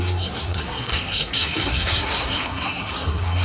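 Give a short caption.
Outdoor ambience: a low rumble that comes and goes in gusts.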